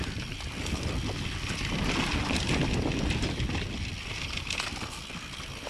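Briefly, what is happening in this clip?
Mountain bike on Maxxis DHF tyres riding down a dirt trail: wind buffeting the camera microphone over the rumble of the tyres on the ground, with frequent knocks and rattles from the bike.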